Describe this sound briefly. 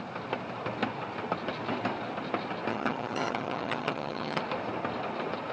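Narrow-gauge passenger coaches running along the track, heard from on board.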